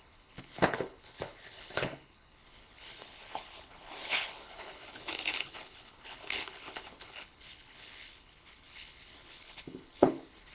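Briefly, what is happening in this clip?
Paper and cardboard packaging of a Samsung tablet box being handled: irregular rustling and crinkling of the paper sleeve and cardboard inserts.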